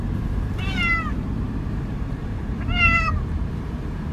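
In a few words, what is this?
cat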